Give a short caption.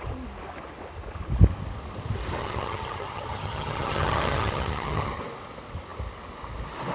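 Small waves breaking and washing up a sandy beach.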